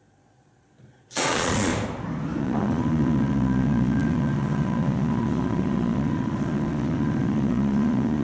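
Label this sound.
elevator motor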